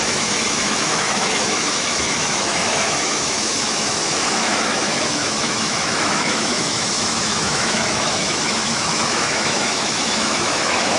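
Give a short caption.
3½-inch gauge Heilan Lassie live-steam model locomotive, a Gresley A3 Pacific in miniature, running under steam: a steady hiss of steam and exhaust.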